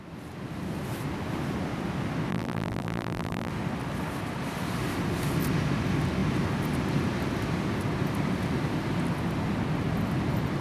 Lüdao Township, Taitung County - Environmental sounds
Environmental sounds, sound of the waves
Zoom H2n MS +XY
Taitung County, Taiwan, October 2014